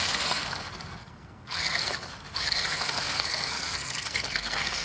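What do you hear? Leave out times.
Battery-powered RC monster truck's electric motor and gears whining as it drives through slush and shallow puddles.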